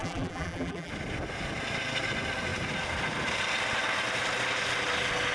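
Eurocopter EC135 helicopter flying low, directly overhead: loud rotor and twin-turbine noise. A high whine grows stronger about three seconds in.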